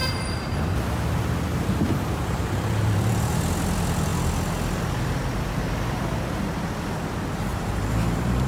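Road traffic: vehicle engines and tyres running past in a steady low rumble, with one sharp knock about two seconds in.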